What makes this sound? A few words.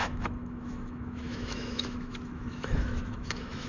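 fuel filter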